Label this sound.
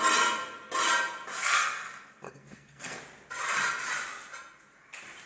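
scraping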